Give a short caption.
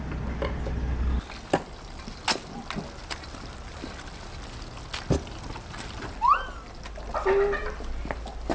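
Live crayfish being handled in an enamel basin and cardboard box, their shells clicking and rattling against each other and the basin in a run of separate sharp clicks.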